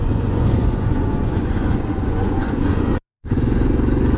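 Yamaha Grizzly 700 SE quad's single-cylinder engine running steadily on the move. The sound cuts out completely for a moment about three seconds in, then the engine is heard again.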